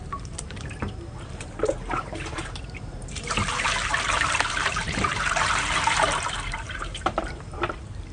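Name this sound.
running water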